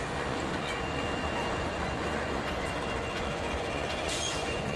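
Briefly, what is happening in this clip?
EMD diesel locomotive rolling slowly, its engine running with a steady low drone while its wheels squeal against the rails in thin high tones that slowly drift in pitch. There are a few sharp clicks.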